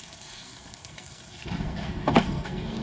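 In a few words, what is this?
handling noise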